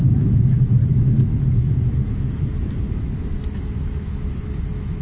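Jet airliner cabin noise during the landing rollout: a low rumble of engines and wheels on the runway that steadily fades as the plane slows down.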